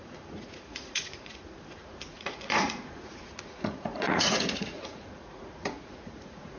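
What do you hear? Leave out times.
Irregular clicks, knocks and light clatter of a screwdriver and small plastic and metal radio parts being handled on a wooden workbench.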